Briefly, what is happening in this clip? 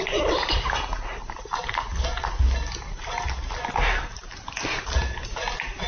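Italian greyhounds licking and chomping raw minced meat food out of stainless steel bowls: irregular wet smacks and licks, with short clicks of tongue and muzzle against the metal bowl.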